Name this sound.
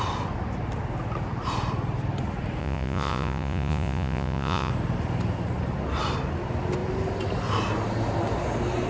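breathing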